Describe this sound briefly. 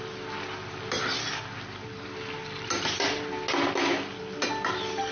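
A metal spoon stirring chopped onion flower stems and potato pieces in a steel pan, scraping and clinking against the pan, over the sizzle of the vegetables cooking.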